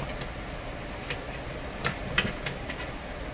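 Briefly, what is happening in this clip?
Heavy-duty pliers working on wire leads and solder lugs inside a tube radio's metal chassis.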